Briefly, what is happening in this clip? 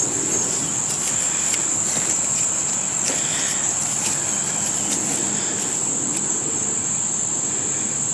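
Steady high-pitched insect chorus, like crickets.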